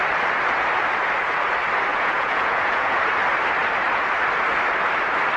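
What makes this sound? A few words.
applause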